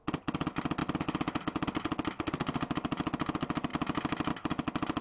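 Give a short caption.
Invert Mini electropneumatic paintball marker firing.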